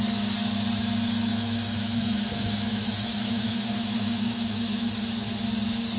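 Homebuilt quadcopter drone's motors and propellers humming steadily as it hovers and flies slowly, a low two-tone hum with a thin high whine above it.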